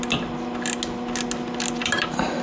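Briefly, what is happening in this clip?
Socket ratchet and combination wrench clicking and clinking on the alternator mounting bolt of a Kubota L2350 tractor, as the bolt is loosened so the loose fan belt can be tightened. A series of irregular sharp metal clicks sounds over a steady hum.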